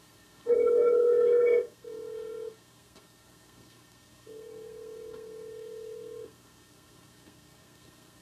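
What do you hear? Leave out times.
Outgoing phone call ringing through the Kove Commuter 2 Bluetooth speaker.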